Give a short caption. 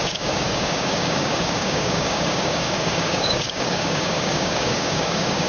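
Steady rush of a small river pouring over a weir into a churning pool. The rush is broken by five brief dropouts.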